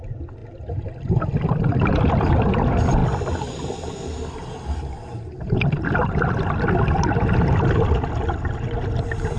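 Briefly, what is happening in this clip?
Scuba diver breathing through a regulator underwater: rumbling bursts of exhaled bubbles alternate with the hiss of each inhalation, in a slow cycle of a few breaths.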